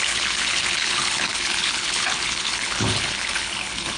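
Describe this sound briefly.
Diced chicken sizzling in hot oil in a skillet, with a few light clicks of a fork turning the pieces against the pan.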